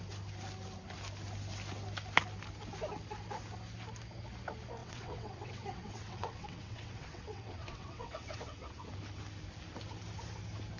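Chickens clucking in short, scattered calls, with one sharp click about two seconds in, over a low steady hum.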